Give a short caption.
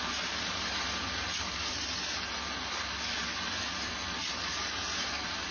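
Automatic pneumatic drilling machine for wooden handles running: a steady motor hum and hiss-like machine noise.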